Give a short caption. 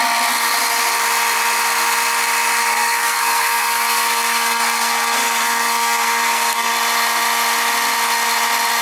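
AEG electric hair dryer running, its motor whining steadily over a rush of blown air.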